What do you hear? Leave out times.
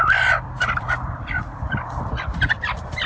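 Chickens clucking and calling in a string of short calls.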